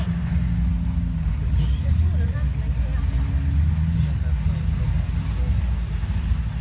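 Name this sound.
car engine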